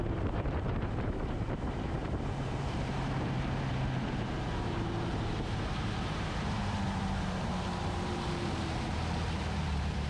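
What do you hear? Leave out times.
1971 Evinrude Sportster 25 hp two-stroke outboard running under way at speed, pushing a small aluminum boat, with wind on the microphone.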